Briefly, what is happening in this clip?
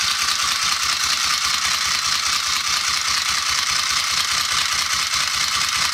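Battery-operated flying bald eagle toy running: its small electric motor and gear train whir steadily with a fast, even clatter as the wings flap. The gears have been replaced in a repair and are holding up.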